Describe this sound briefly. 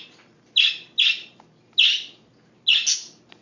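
Pet budgerigars (parakeets) chirping.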